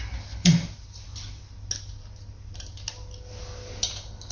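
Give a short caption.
Light metallic clicks and taps of a wrench and feeler gauge working on the rocker arm and adjusting screw of a Steyr-Puch engine while the valve clearance is being set. The clicks come irregularly.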